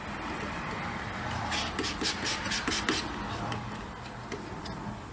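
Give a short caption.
A colour stick scratching over a gritty gessoed panel textured with sand, in short scrubbing strokes.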